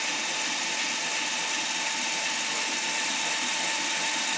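FS D.445 diesel locomotive running steadily at a standstill: an even engine-and-cooling-fan hiss with a steady thin whine over a low rumble.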